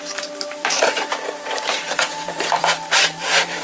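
Cardboard box and its packed contents being handled and emptied: irregular rustling, scraping and light knocks, over a low steady hum.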